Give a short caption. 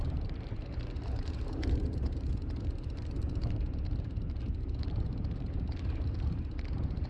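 Steady low rumble of the fishing boat's engine running at idle.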